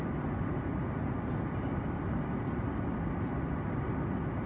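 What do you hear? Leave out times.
Steady cabin noise of an airliner in cruise: a constant low rumble and hiss from the engines and the air rushing past the fuselage, heard from inside the cabin.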